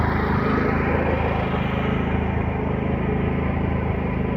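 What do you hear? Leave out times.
Small engine of a portable generator running steadily at constant speed, a continuous low hum.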